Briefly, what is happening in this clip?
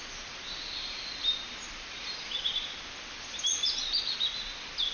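Pirandai stems and dried red chillies sizzling as they are stir-fried in a clay pot, a steel ladle clicking and scraping against the pot. The frying comes in two stretches, with birds chirping in the quieter stretches between.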